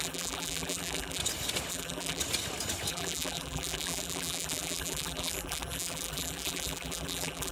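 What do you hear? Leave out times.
Vintage Japanese kerosene stationary engines (sekiyu hatsudoki) with open flywheels running, a steady rapid clatter of firing.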